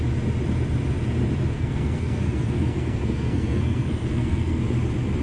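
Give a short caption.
Combine harvester running steadily while harvesting corn, heard from inside the cab: a constant low engine and threshing rumble with a steady hum.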